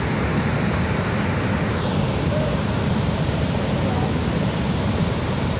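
Waterfall pouring over a concrete weir into a fast river: a steady, loud rush of white water.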